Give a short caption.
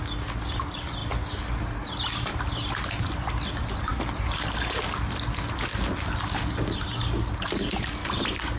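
Labradoodle puppies wading and pawing in the shallow water of a plastic kiddie pool: irregular small splashes and sloshing.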